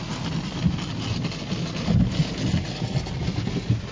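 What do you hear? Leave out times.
Car wash running.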